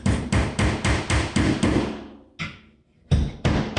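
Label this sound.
hammer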